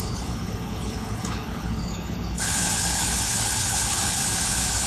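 NJ Transit multilevel commuter train standing at the platform, with a steady low rumble; about halfway through, a sudden hiss of released compressed air from the train's air system starts and holds steady.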